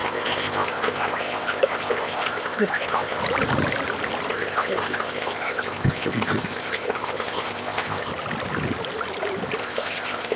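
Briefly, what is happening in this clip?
Water flowing and splashing over a small waterfall, a steady rushing with constant small splashes.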